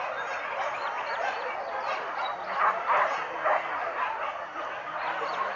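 A pack of boar-hunting dogs barking and yelping over one another, with a few high yelps near the end.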